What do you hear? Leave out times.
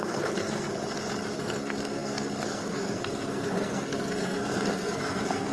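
Electric unicycles riding on a dirt trail: a steady rush of tyre and travel noise mixed with the hub motor's whine.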